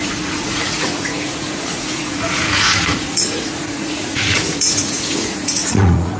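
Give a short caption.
Kitchen utensils and pots clinking and knocking, with bursts of running or splashing water.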